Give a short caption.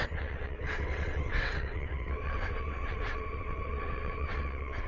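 Honda Africa Twin CRF1000L's parallel-twin engine running steadily as the bike rolls along a gravel and dirt track, with low wind rumble on the microphone and occasional light clicks.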